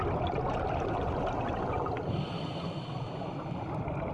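Underwater ambience: a steady, even rushing wash of water noise with a faint gurgle. About halfway through, faint thin high tones join it.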